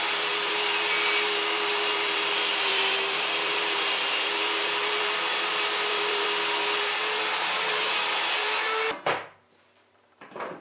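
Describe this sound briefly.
Table saw running while a hardwood board is ripped along the fence with a wooden push stick.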